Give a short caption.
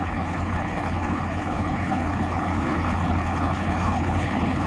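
A bulldozer's heavy diesel engine running steadily under load, with a deep rumble throughout.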